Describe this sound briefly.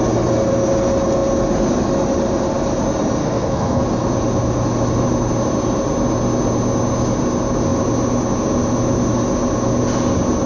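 620 mm paper slitting and rewinding machine running steadily: a continuous mechanical drone with several steady tones from its motor and rollers as the paper web is slit and wound onto rolls.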